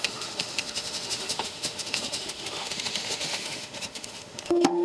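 Rice grains pouring from a metal bowl into a large aluminium pot of boiling water, a steady hiss with a light patter of grains. Near the end, several sharp metallic knocks set off a loud ringing tone, like the bowl being knocked against the pot rim to empty it.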